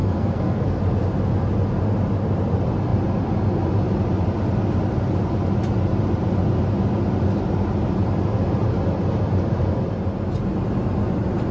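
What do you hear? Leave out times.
Boeing 777-200 jet engine noise heard inside the cabin during the climb after takeoff: a steady roar carrying several steady engine tones.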